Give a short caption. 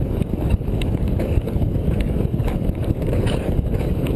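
Alpine coaster sled running fast down its steel rail track: a steady low rumble of the wheels rolling on the rails, with a few sharp clicks along the way.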